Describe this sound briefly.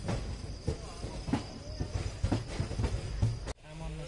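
Inside a railway passenger coach: a low rumble with irregular clunks and knocks from the train, and voices in the background.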